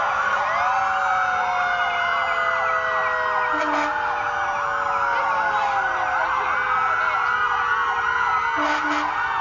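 Several emergency-vehicle sirens from departing fire trucks wailing and yelping at once, their rising and falling tones overlapping, with one long tone slowly dropping in pitch. Two short, low honks sound about five seconds apart.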